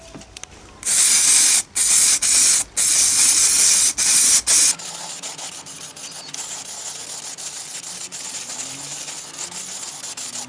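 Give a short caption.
Aerosol can of acrylic clear-coat lacquer hissing as it sprays a wheel rim.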